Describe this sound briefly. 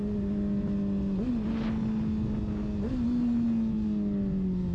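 Honda CBR600RR's inline-four engine through a Yoshimura RS-5 exhaust, heard from on the bike with wind noise. It runs steadily.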